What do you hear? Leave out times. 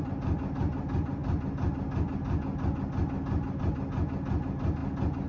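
Narrowboat diesel engine running steadily at cruising speed, an even, rhythmic chugging beat.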